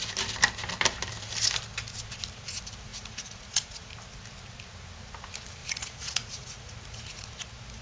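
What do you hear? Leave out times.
Strip of cardstock being folded and creased by hand: faint crinkles and small sharp clicks as the paper is pinched and pressed down, coming in short clusters with quiet gaps between.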